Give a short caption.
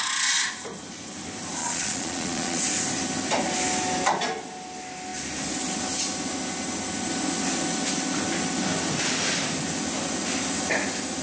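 Leifeld metal spinning machine running with a steady hum and a constant tone, its forming roller pressing and rubbing a sheet-metal blank against the spinning mandrel.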